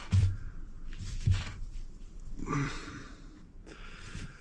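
Two sharp knocks about a second apart as a PCP air rifle is handled on the bench, followed by a few heavy, breathy exhales.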